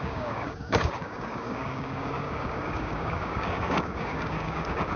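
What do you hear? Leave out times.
Onewheel GT in motion, heard from a microphone inside its rail: steady rolling noise from the tyre over dry grass and pavement, with a faint hub-motor whine that drifts slightly in pitch.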